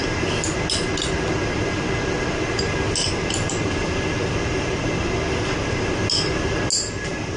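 Light metallic clicks and clinks of a small hand tool against the bolts of a forklift traction motor's electromagnetic brake as they are secured, about ten scattered taps bunched at the start and again near the end, over steady background noise.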